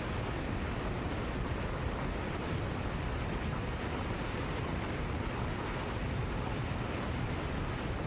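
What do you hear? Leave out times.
Steady wind noise rushing over the microphone of a Honda VTR250 motorcycle cruising at about 100 to 107 km/h on an expressway. The bike's running and road noise sit beneath it.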